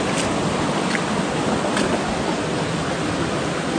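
Steady rushing of a rocky mountain brook flowing over boulders and stones, with a few faint ticks in the first couple of seconds.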